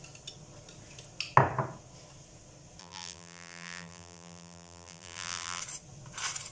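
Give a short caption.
Cutlery and a plate clinking and knocking.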